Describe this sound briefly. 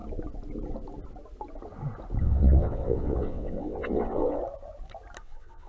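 Muffled underwater gurgling and bubbling heard with the microphone below the lake surface, stirred by a swimmer treading water, with small clicks throughout.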